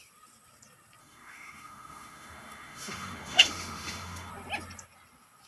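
Puppies play-fighting, with faint whimpers and one sharp, high yip about three seconds in.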